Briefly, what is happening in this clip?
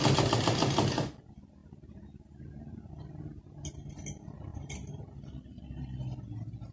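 Sewing machine stitching lace onto a blouse edge: two long runs of fast, even needle clatter with a short pause between them.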